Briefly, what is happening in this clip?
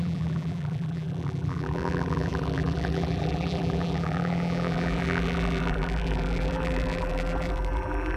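Yamaha YZF-R3's parallel-twin engine under way, accelerating up through the gears: the pitch climbs and drops back at each of several upshifts.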